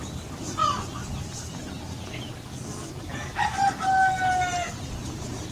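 A rooster crowing once, its call ending in a long, slowly falling held note. A brief high chirp comes about a second earlier.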